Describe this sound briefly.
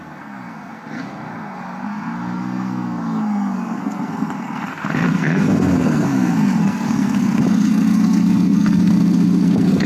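Rover Mini MPi's 1.3-litre A-series four-cylinder running with no exhaust fitted. It is first heard from the roadside, growing louder as it draws nearer with the revs rising and falling.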